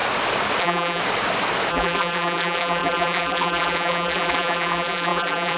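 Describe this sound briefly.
Shallow rocky forest stream running steadily, water rushing and splashing over stones and a small cascade.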